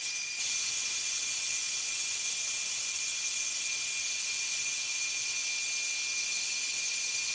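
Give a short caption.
Jet JMD-18 mill-drill with a 3/8-inch end mill taking a finish cut in 4140 steel: a steady high-pitched whine from the spindle and cutter with a hiss of cutting.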